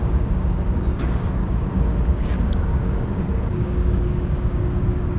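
Boat engine running steadily: a low rumble with a held hum that shifts slightly about three and a half seconds in.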